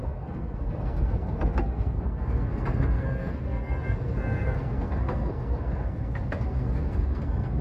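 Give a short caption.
Narrow-gauge passenger carriage running along the track, heard from the open car: a steady rumble with irregular clacks of the wheels over the rail joints.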